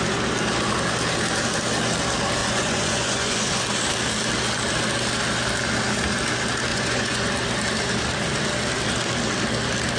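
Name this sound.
hum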